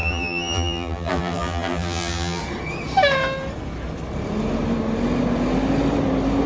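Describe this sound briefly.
Mack LE garbage truck with a Heil Multipack side-loader body pulling up to the curb: diesel engine running.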